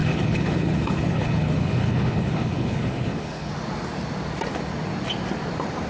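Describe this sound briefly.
Tennis rally.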